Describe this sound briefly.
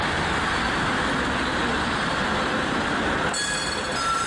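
Steady city traffic noise with a tram running past on its rails.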